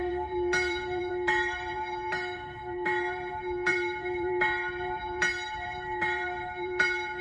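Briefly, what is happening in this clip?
A single chapel bell ringing in its small roof turret, struck at a steady, even pace, each stroke ringing on into the next.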